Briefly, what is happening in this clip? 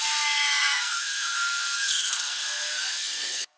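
Electric drill in a drill stand running and boring a hole through the 8 mm acrylic base of a jig with a twist bit.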